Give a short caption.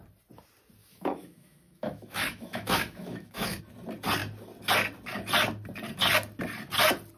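Hand plane taking repeated strokes along the edge of a spruce board while squaring it up, each stroke a short rasping swish of a shaving being cut, with brief pauses between runs of strokes.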